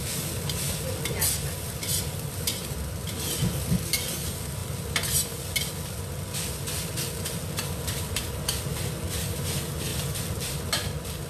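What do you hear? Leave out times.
Metal wok spatula scraping and clinking against a wok as leftover rice is stir-fried, with repeated irregular strokes over a steady sizzle.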